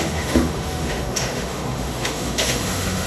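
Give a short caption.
Scattered light clicks and taps from hand-tool work on a wall.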